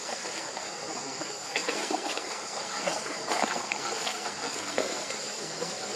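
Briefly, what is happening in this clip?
Steady outdoor background: an even hiss like a trickling stream, with a constant high-pitched whine over it and a few faint ticks.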